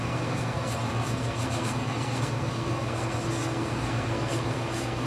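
Drawing pencil scratching across paper in short, irregular shading strokes, over a steady low hum.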